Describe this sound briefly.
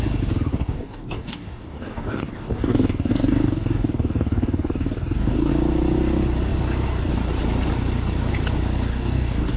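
Beta dirt bike engine running under varying throttle while being ridden.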